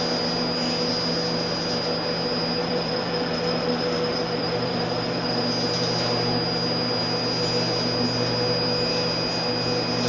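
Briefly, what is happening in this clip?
Steady electrical hum from the servo-driven PUMA 560 robot arms and their platforms.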